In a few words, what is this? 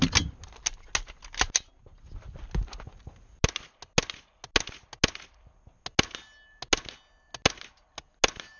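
carbine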